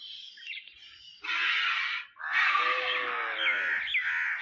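Hand-milking into a steel bucket: jets of buffalo milk hiss into the pail in a run of bursts from about one and a half seconds in. Birds chirp and call over it.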